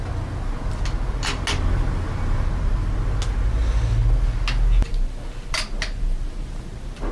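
Metal bicycle parts and a hand tool clicking and knocking as a bike's handlebar and stem are fitted and adjusted on a repair stand, a few sharp knocks at a time. A low hum underneath stops a little past halfway.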